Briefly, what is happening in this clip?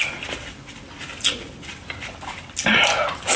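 Close-miked eating sounds.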